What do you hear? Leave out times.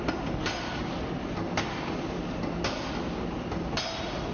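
Massey power hammer running with a steady mechanical hum, striking a large red-hot steel bar with sharp blows at uneven intervals, about a dozen in all.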